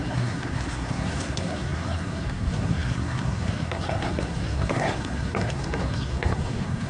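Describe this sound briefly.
Eggs and meat frying in a nonstick pan on a portable gas stove.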